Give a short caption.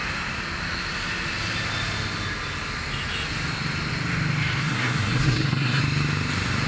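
Airliner engines running on the airfield, a continuous rushing noise.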